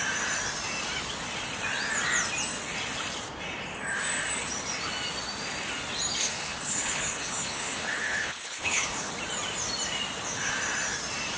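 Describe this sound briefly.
Birds calling and chirping over a steady outdoor hiss.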